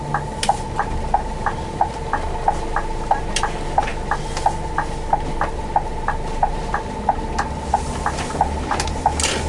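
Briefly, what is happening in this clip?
Scania OmniExpress bus heard from the driver's seat while driving.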